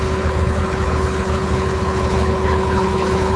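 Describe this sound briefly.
Steady hum of idling vehicle engines with faint voices in the background.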